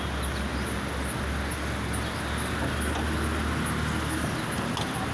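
Steady low vehicle hum under outdoor city background noise, with a brief high chirp at the start and two sharp clicks later on.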